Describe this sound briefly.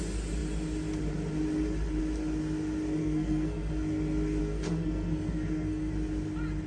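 Wood-Mizer LT70 Wide sawmill's engine running steadily, a deep even rumble with a constant hum above it, while the mill is not cutting.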